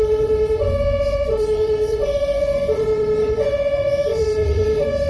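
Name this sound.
siren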